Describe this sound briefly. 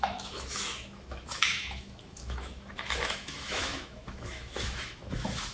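Close-miked eating sounds: wet chewing and lip smacks on sticky rice, with a metal spoon clicking and scraping against a foam food box.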